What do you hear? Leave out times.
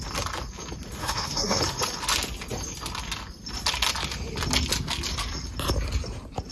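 Persian kittens playing in a wire crate: faint, irregular taps, clicks and rustles of paws and toys.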